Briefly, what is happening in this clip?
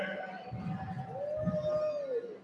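A man singing long, held notes a cappella into a microphone through the hall's sound system.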